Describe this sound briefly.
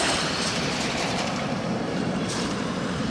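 Emergency vehicles go by with two-tone sirens alternating between two pitches, over the noise of their engines and tyres.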